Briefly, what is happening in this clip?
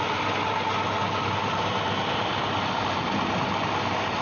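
HTP sprayer pump belt-driven by an electric motor, running steadily with a continuous mechanical din and a high steady tone.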